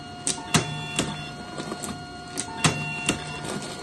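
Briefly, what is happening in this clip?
Automatic bag labeller with a ribbon print head running: a steady motor whine.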